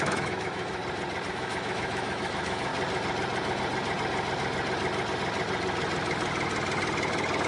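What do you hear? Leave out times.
A small motor.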